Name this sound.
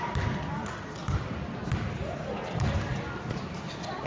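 basketball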